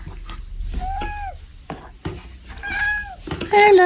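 Domestic cat meowing three times: a short call about a second in, another around three seconds, and a longer, louder one near the end.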